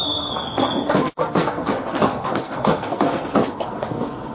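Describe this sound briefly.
Referee's whistle blowing for half time: a short blast.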